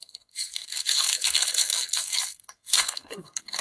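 Foil wrapper of a 2024 Topps Series 1 baseball card pack crinkling and tearing as it is ripped open. About two seconds of crackling rustle lead to a short, sharp rip about three seconds in. The pack is glued shut and hard to open.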